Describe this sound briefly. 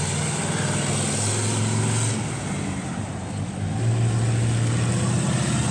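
Engines running loudly.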